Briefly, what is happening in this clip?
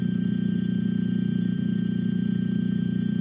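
A steady low electrical hum with faint hiss, unchanging throughout and with no room sounds on top: the noise of the audio line while the microphone is switched off.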